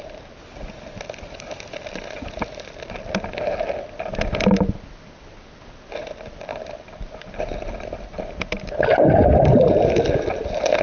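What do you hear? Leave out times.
Muffled underwater sound of a gloved hand digging and fanning river gravel out of a bedrock crack, rocks scraping and knocking against each other, with a few louder knocks and scrapes spread through.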